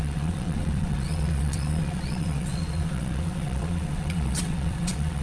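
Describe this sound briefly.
A car engine idling with a steady low hum, with a few faint clicks as a tire inflator's air chuck and gauge are handled at the valve stem.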